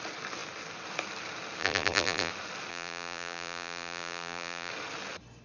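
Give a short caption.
Diced apples sizzling in a saucepan as they are stirred with a spoon, a steady hiss.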